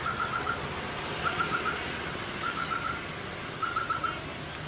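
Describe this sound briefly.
Street ambience.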